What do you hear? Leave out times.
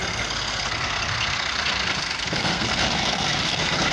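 Tractor diesel engine running steadily under load while driving a front-mounted reaper that cuts standing wheat.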